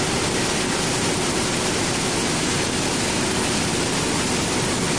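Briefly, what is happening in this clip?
Lithium battery recycling machinery running: a dense, steady rushing noise with a faint steady hum.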